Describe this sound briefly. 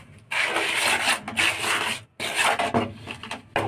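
Wet cement mortar being worked by hand and steel trowel in an iron mortar pan and around a PVC drain fitting.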